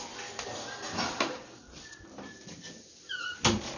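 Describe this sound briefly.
Handling noise from a phone being carried and moved about.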